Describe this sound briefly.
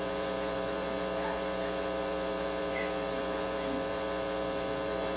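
Steady electrical mains hum with several tones held at once, unchanging throughout, and no other sound above it.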